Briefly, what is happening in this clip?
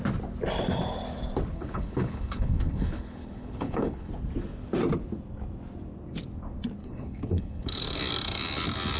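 Fishing reel being cranked to wind in line, with irregular mechanical clicks and knocks.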